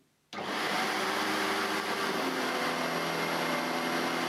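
Sebo Automatic X1 upright vacuum cleaner switched on about half a second in and running loudly. Its steady tones change about halfway through as it sucks a hand towel into the brush roller, jamming the brush roll.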